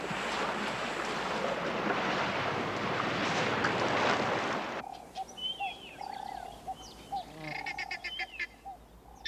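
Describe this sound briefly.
Rushing, splashing water noise from elephants in a waterhole.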